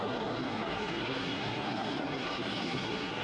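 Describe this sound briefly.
Boeing 737-500's CFM56-3 turbofan engines whining at low power as it taxis.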